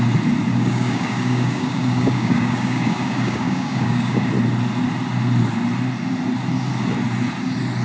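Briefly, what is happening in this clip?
Steady low drone of diesel silage machinery at work.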